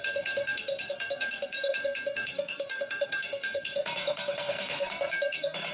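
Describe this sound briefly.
Rapid, even drumming with sticks on upturned metal pots, pans and tins, with a steady metallic ring under the strikes.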